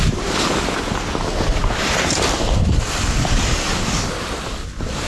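Wind on the microphone and rustling of dry grass and clothing as the angler moves at the water's edge, with a few light knocks about two to two and a half seconds in.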